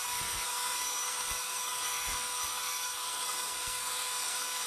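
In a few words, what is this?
angle grinder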